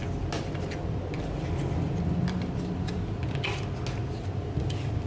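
Light clicks and taps of round cardboard tarot cards being picked up and handled, with one sharper click a little past the middle, over a steady low hum.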